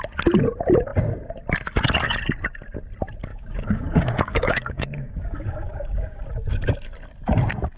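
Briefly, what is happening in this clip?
Water gurgling and bubbling around a camera held underwater, with irregular sloshes and scrapes as a spearfisher swims and dives.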